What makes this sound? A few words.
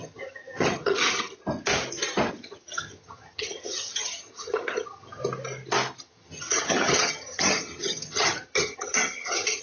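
metal parts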